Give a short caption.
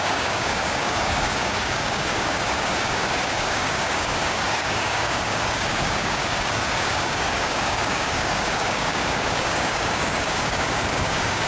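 Floodwater rushing across a road, a steady, even hiss.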